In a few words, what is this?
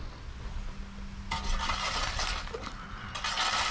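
hoe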